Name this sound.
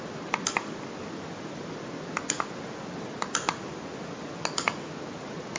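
remote control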